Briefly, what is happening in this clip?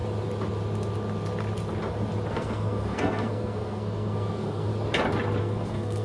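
Excavator's diesel engine running steadily under work.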